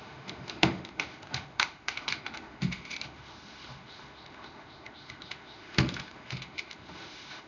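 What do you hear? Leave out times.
Wooden gears being punched out of a thin laser-cut wooden sheet: sharp snaps and knocks as the wood gives way, four loud ones spread through, with many smaller clicks and taps between them.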